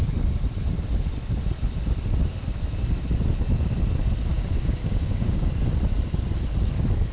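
Motorcycle on the move: a steady, loud rumble of engine, tyres and wind on the microphone.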